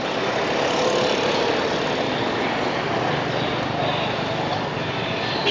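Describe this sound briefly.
Dense city street traffic, mostly motorbikes with some cars, running steadily. Horns toot several times.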